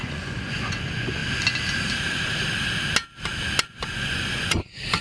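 Three sharp clicks in the second half from the piezo igniter of a camping gas stove being pressed to light the burner, over a steady hiss.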